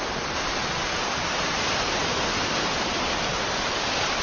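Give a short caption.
Small ocean waves breaking and washing up a sandy beach.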